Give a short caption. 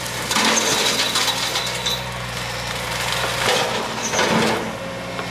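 Excavator-mounted hydraulic brush cutter spinning its three-blade rotor into brush, with the excavator's diesel engine running steadily underneath.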